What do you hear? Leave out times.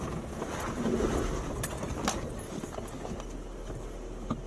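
Jeep Wrangler Rubicon crawling slowly over a rough off-road trail: a low engine rumble that swells and eases, with irregular knocks and clunks from the tyres and suspension on rock.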